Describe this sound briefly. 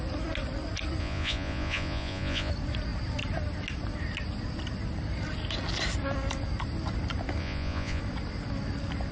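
A person eating snake eggs.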